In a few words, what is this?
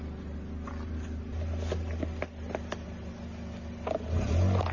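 car tyre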